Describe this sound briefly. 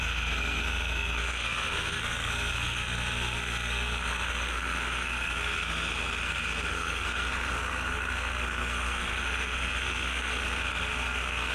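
Paramotor engine running steadily in flight, with wind rushing over the helmet microphone.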